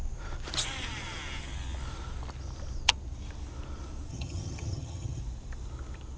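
Wind buffeting the microphone as a steady low rumble, with light ticks and one sharp click about three seconds in.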